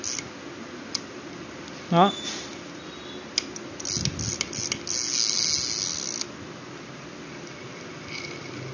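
Small Daiwa size-500 spinning reel being handled, with a few light clicks from its parts. About four and a half seconds in, its handle is cranked fast and the rotor gives a high, hissy whirr for about a second and a half.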